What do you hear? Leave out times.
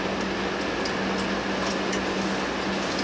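3D-printed plastic pendulum clock ticking, its escapement giving regular faint clicks over a steady hiss and hum.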